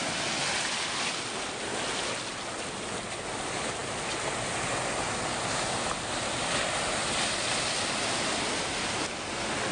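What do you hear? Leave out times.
Ocean waves breaking and washing over a rocky shore: a steady rush that swells and eases, with some wind.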